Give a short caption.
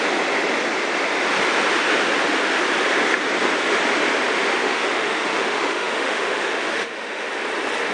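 Small Atlantic waves breaking and washing up the beach.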